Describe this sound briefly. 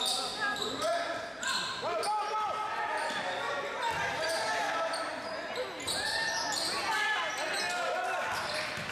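Basketball game in a gym: a ball bouncing on the hardwood floor with players and spectators calling out, echoing around the hall.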